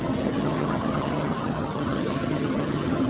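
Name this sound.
traffic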